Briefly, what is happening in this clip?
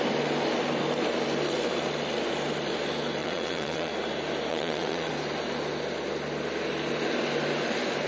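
Steady rumble and hiss of a train running slowly along the track, with a low hum that pulses in an even beat.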